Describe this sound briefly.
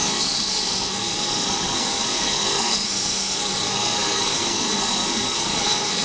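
Small benchtop CNC lathe running steadily with a constant whine while a tool cuts the spinning delrin part.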